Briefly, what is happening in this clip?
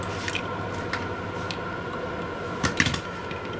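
Scattered light clicks and taps of small handling.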